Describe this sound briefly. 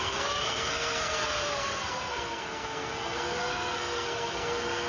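Delta THA1248BE 120 mm 48 V high-speed fan spinning up from a standstill under PWM control. Its whine rises, overshoots and settles at a steady middle speed.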